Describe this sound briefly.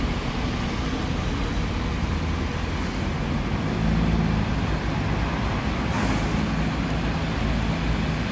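Single-deck buses pulling away and turning through a junction on a wet road.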